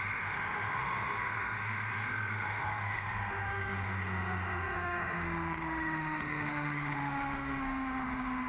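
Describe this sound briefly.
Motorcycle engine pulling at speed.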